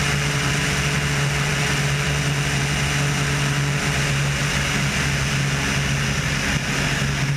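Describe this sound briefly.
Wolf Pitts Pro aerobatic biplane's engine and propeller running at high power, heard from a camera mounted on the outside of the plane with heavy wind rush over the microphone.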